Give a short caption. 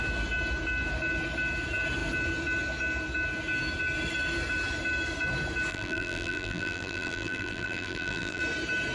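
Freight cars of a BNSF train rolling past close by, a steady rumble of wheels on rail with a few sharp clacks, and a steady high-pitched tone over it.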